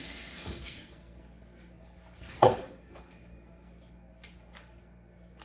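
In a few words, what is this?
pouring liquid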